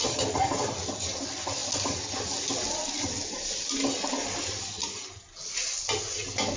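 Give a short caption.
Chopped onions sizzling in hot oil in a brass kadhai on high flame, a steel spatula stirring and scraping them with frequent clicks against the pan.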